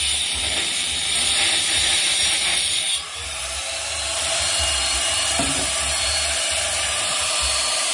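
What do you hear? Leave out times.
Electric angle grinder with a cutting disc running continuously while it cuts a groove into a brick wall, its sound swelling and easing as the disc bites into the brick.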